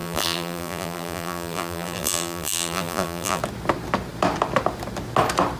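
Scattered sharp clicks and taps, about eight at irregular spacing, from hand tools and small bolts being handled against ATV plastic bodywork while it is being bolted on.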